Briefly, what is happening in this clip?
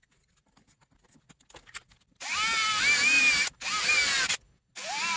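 Electric drill running in a series of short bursts, its motor whine wavering up and down, drilling down alongside a seized bolt in a stripped shroud nut on a plastic dirt bike fuel tank.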